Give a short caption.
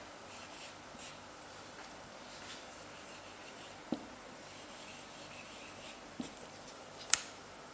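Marker pen scraping faintly across a whiteboard as words are hand-written.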